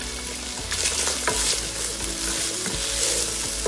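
Beef cubes, carrots and celery sizzling in a frying pan as a wooden spoon stirs them, with sharp knocks of the spoon on the pan. The sizzle grows louder about a second in.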